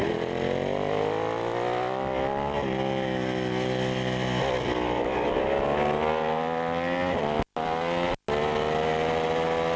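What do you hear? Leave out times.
Ducati 995 racing motorcycle's V-twin engine heard on board at racing speed.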